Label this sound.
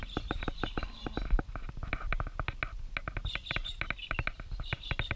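footsteps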